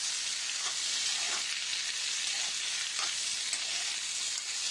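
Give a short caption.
Chopped okra sizzling in hot oil in a kadhai with fried tomato, peas and onion, stirred with a metal spoon that scrapes and clicks against the pan many times over the steady sizzle.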